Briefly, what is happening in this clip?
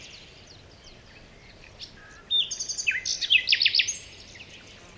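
A small songbird singing.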